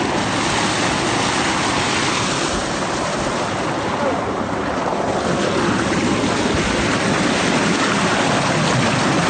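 Water gushing from a tubewell's discharge pipe into a concrete tank, a steady heavy rush and splash of churning water.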